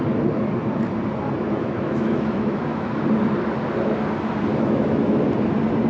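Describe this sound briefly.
McDonnell Douglas MD-11's three jet engines heard from below as the freighter climbs out after takeoff.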